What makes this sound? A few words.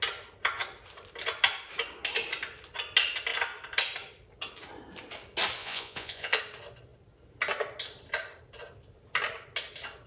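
heater box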